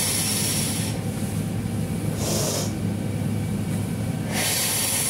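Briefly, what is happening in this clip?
A woman breathing audibly in and out, paced with repeated toe-touch stretches.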